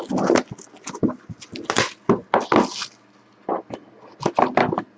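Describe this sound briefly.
Plastic and foil trading-card packaging handled and peeled open: irregular bursts of crinkling and crackling with a few knocks, as a box is opened and a foil pack is unwrapped.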